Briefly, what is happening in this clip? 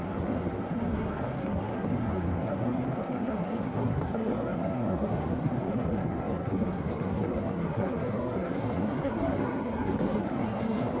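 Interior sound of a London Underground Jubilee Line 1996 Tube Stock train running on open track, heard from inside the carriage. It is a steady rumble of wheels on rail and running gear, with scattered clicks from rail joints and a faint motor whine that rises and falls in pitch.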